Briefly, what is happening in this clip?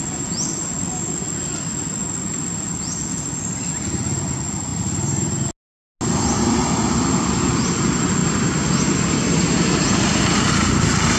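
Outdoor ambience.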